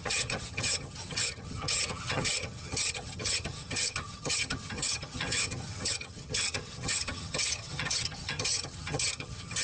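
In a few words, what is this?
ratchet wrench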